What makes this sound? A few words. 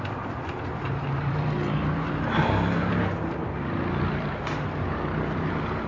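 engine hum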